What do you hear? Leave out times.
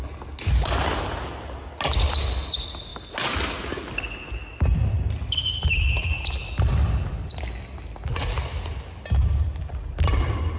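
Badminton singles rally on a wooden gym floor.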